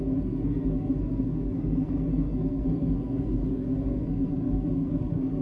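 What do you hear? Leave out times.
Steady cabin noise of a Boeing 757 in flight: a low, even rumble of engines and rushing air with a few constant tones, unchanging throughout.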